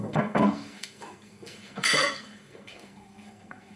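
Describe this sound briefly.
A fork and a china plate clinking and scraping in a string of separate knocks and clicks, with several quick runs of rapid ticks.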